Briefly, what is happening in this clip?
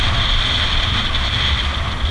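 Wind rushing over the microphone of a camera on a road bicycle at speed: a continuous low buffeting rumble under a steady high hiss.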